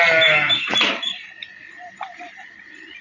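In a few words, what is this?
goat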